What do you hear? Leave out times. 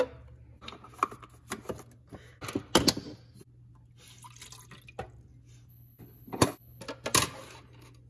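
Handling noises from a Keurig single-serve coffee maker: scattered plastic clicks and knocks as the K-cup pod holder and lid are worked and a paper cup is set on the drip tray.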